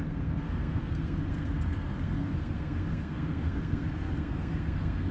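Steady low rumble of a motor tanker's engine and machinery.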